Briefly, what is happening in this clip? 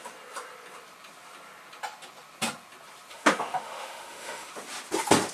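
Handling noise: scattered sharp clicks and knocks at irregular intervals as objects and a power bar are moved about.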